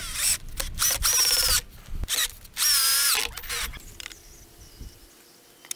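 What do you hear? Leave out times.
Cordless drill driving screws into wooden boards.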